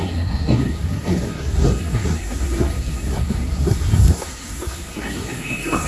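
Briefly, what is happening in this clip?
Freight cars pushed by Morehead & North Fork No. 12, an 0-6-0 steam locomotive, rolling past: wheels clicking over rail joints.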